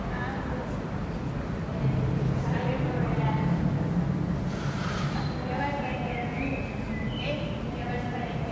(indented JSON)
{
  "title": "Carrer de Mallorca, Barcelona, España - Lockdown: Ambient noise",
  "date": "2020-04-05 20:00:00",
  "description": "Made from a building during lockdown. People talking, cars, birds, dogs.",
  "latitude": "41.39",
  "longitude": "2.15",
  "altitude": "47",
  "timezone": "Europe/Madrid"
}